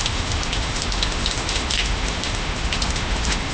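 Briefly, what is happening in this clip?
Steady rain falling on wet pavement and puddles: an even hiss with many separate drops ticking close by, over a low rumble.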